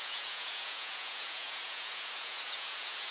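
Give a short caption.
Outdoor nature ambience: a steady high insect drone over a hiss.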